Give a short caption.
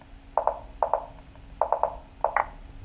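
Online chess move sounds from the Lichess board: short, sharp wooden clicks, one for each move by either player.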